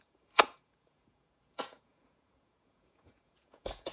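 Hard plastic baby toys knocking and clicking as they are handled: a sharp knock about half a second in, another a little over a second later, then a quick run of small clicks near the end.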